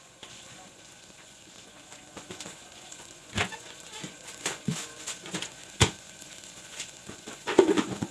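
Chopped garlic and onion sizzling faintly in a little oil in a clay pot on a low flame, with scattered small pops and clicks. A louder sizzle starts near the end.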